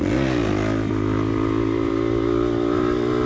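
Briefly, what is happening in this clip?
Motorcycle engine running while riding.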